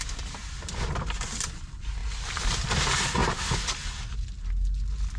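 Rustling and handling noises as a person shifts and reaches in a car seat: jacket fabric brushing, loudest about two and a half seconds in, and a clear plastic bag crinkling in the hands near the end, over a low rumble.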